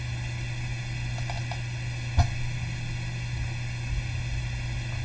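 Steady low electrical hum and faint hiss of room tone, with a few faint clicks about one and a half to two and a half seconds in, typical of a computer mouse being clicked.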